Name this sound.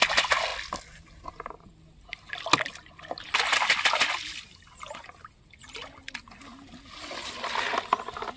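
water splashing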